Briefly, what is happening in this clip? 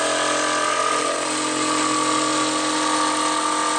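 Corded electric jigsaw sawing through a thin plywood board, its motor and reciprocating blade running steadily throughout.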